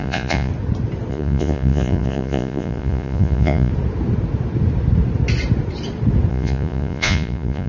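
Scattered light clinks and knocks of kitchen containers and a stainless-steel mixer jar being handled, about half a dozen in all, over a steady low rumble.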